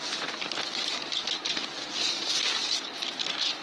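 Irregular rustling and crackling with scattered small clicks, like something being handled close to the microphone.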